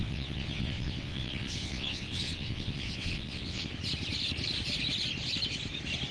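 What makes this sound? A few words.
birds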